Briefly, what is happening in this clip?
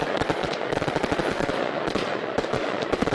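Zena fireworks going off in a dense barrage of rapid bangs and crackle.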